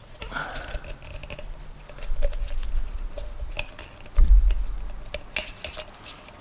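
Rubber-gloved hands handling an oil filter housing while working a new O-ring into its groove: scattered clicks and rubbing, the sharpest near the end, over a low rumble that is loudest in the middle.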